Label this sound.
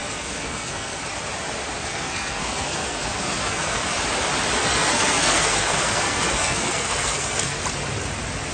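floodwater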